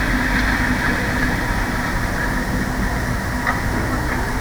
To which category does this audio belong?
Soundscapes > Nature